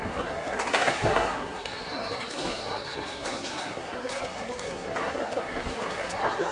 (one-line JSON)
{"title": "Rue Roger Salengro, Lyon, France - Marché de ma fenêtre", "date": "2020-03-17 09:32:00", "description": "Projet : Sounds at your window - Corvis19", "latitude": "45.78", "longitude": "4.81", "altitude": "172", "timezone": "Europe/Paris"}